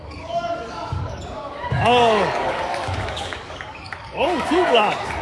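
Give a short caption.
Basketball being dribbled on a hardwood gym floor while sneakers squeak briefly on the court a few times, over crowd chatter ringing in a large hall.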